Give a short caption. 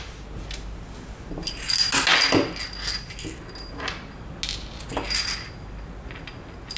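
Small machined aluminium parts of a robot figure clinking and tapping against each other as they are taken apart and handled, several taps ringing briefly and brightly.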